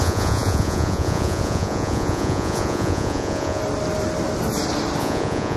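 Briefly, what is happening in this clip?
Steady loud roar of a large wedge tornado, a dense rushing sound with a deep rumble underneath and a few faint tones drifting in and out.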